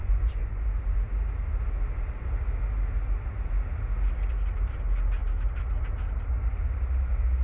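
Steady low rumble of airflow and engines heard inside a Boeing 737 flight deck on final approach. In the middle comes a quick run of light clicks lasting about two seconds.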